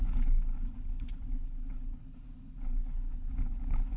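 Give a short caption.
Car driving on an unsealed gravel road, heard from inside the cabin: a steady low engine and tyre drone with scattered clicks and rattles.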